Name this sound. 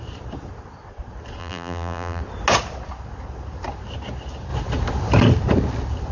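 window frame tabs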